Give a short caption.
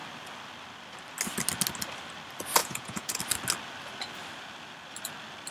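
Typing on a computer keyboard, faint.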